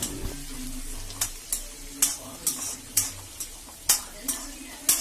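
A slotted steel spatula scraping and tapping against a kadai, about ten short strokes, as small onions and mint leaves are stirred in hot oil, with a faint sizzle of frying underneath.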